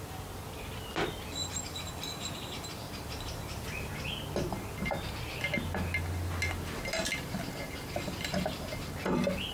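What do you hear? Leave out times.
Hand tools and metal engine parts clicking, clinking and knocking at irregular intervals while a small two-stroke engine is assembled.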